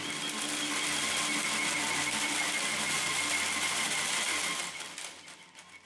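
Hundreds of metal safety pins hung on a cello's strings and body, rattling and jangling in a dense metallic buzz as the cello is played, with a faint held tone underneath. The rattle dies away about four and a half seconds in.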